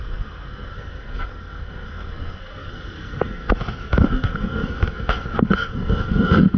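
City street noise: a steady low traffic rumble, with a run of irregular sharp clicks and knocks starting about halfway through.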